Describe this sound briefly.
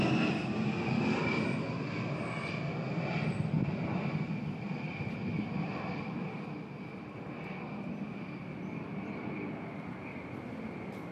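A-10 Thunderbolt II "Warthog" flying past overhead. Its twin TF34 turbofans give a high whine over a rushing sound.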